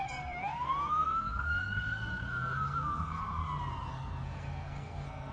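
Siren wailing. Its pitch slides slowly down, sweeps quickly back up, holds, and slides down again, about once every five seconds.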